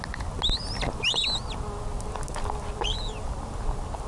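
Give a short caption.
Ospreys calling at the nest during feeding of the chicks.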